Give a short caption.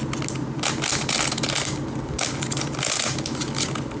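GAN356 i Carry 2 smart 3x3 speedcube being turned fast by hand: flurries of sharp plastic clicks and clacks from the layer turns, broken by short pauses.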